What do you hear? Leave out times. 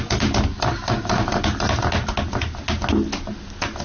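A plastic hair comb clicking and tapping against a plastic tray.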